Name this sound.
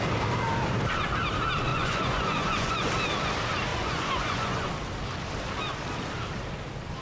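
bird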